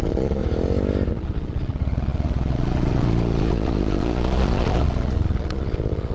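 Motorcycle engine running at low revs with a steady pulse, revving up about two and a half seconds in and easing back down near five seconds.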